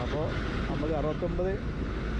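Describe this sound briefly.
Wind buffeting the microphone while riding.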